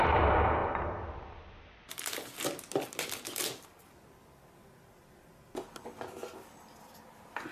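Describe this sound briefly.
Wooden and plastic marble-run pieces knocking and clacking as they are handled and fitted together, in irregular clusters of small clicks.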